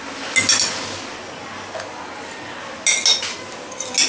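A spoon clinking and scraping against a bowl as the last of the mutton masala is scraped out over the rice. There are three short bursts of clinks: about half a second in, about three seconds in, and just after four seconds.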